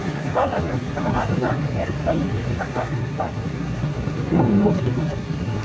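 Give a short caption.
Motorcycle engine running steadily as two riders travel along, a continuous low drone with voices talking over it.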